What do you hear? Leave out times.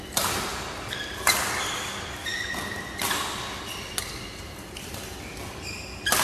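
Badminton doubles rally: rackets striking the shuttlecock in sharp hits at irregular intervals, echoing in a large hall over a steady low hum.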